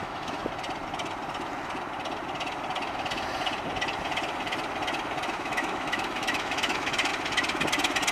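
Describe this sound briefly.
British Rail Class 25 diesel locomotive D7535, its Sulzer six-cylinder engine beating rhythmically as it approaches hauling coaches, growing steadily louder until it draws alongside.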